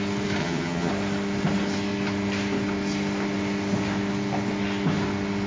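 Steady electrical mains hum with a faint hiss, and a few faint short knocks about one and a half, three and a half and five seconds in.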